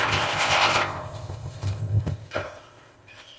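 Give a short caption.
Lit charcoal poured from a chimney starter into a steel barrel smoker's charcoal basket.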